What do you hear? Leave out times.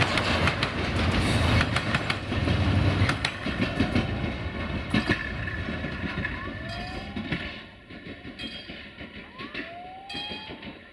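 Container freight train wagons rolling past over jointed track, wheels clicking over the rail joints.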